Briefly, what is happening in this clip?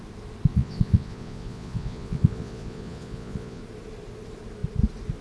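Honeybees buzzing around a brood frame lifted out of the hive, a faint steady hum. Short low bumps come in clusters through it and are the loudest sounds.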